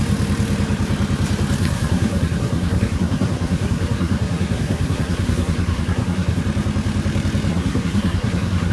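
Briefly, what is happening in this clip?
ATV engines running steadily, with a low even drone.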